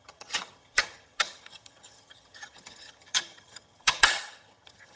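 Scattered plastic clicks and knocks as the circuit-board faceplate of a Clack WS1 water softener valve is handled and fitted onto the valve head. The loudest are two close knocks about four seconds in.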